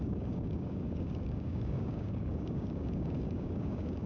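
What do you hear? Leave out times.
Steady road and wind noise from a car driving at highway speed, with wind rumbling on the microphone.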